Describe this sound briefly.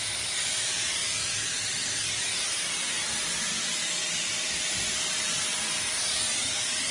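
Canister vacuum cleaner running, its suction hissing steadily with a thin steady whine beneath.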